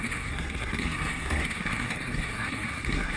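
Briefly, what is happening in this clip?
Single-cylinder Yamaha Ténéré engine running steadily while riding a dirt forest track, with wind noise on the bike-mounted camera's microphone. A few brief knocks from the bike over bumps.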